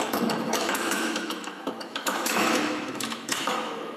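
Handling noise on the recording phone: rapid, irregular clicks and knocks over a rustling, scraping noise, thinning out near the end.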